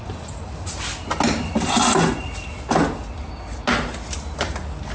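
Hardware being handled: four sharp knocks about a second apart, with a short rattle around the second, as light-fixture mounting brackets are taken off to be turned around. A low steady hum runs underneath.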